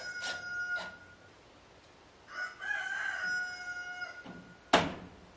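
A rooster crowing twice, each crow a held call of about a second and a half. Short power-tool whirs come near the start, and a single sharp knock about four and a half seconds in is the loudest sound.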